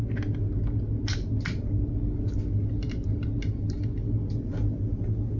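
Light clicks and taps of machined aluminium model-engine parts as a gearbox casing is fitted against a crankcase in the hands, with two sharper clicks about a second in. A steady low hum sits underneath.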